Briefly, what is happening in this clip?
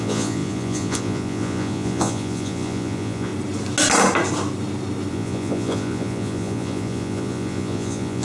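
Kitchen utensils knocking and clattering on a wooden worktop as a small round dish is set down on rolled pastry and a knife is run round it. There are a few scattered knocks.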